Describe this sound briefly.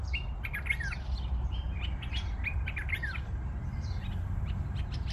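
Small birds chirping and tweeting: many short calls and a few quick falling notes, over a steady low rumble.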